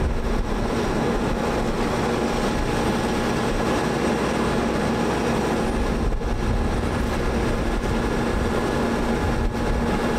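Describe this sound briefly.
Diesel engine of a digger derrick truck running steadily to power the Terex Telelect Commander 6000's hydraulics as the boom is worked, with a steady hum over a low rumble.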